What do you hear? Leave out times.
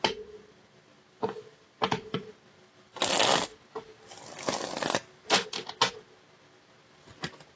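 Tarot cards being shuffled and handled: about four brief rustling bursts of shuffling, with scattered sharp clicks and taps of the cards in between.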